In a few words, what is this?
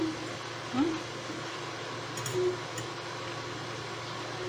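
room tone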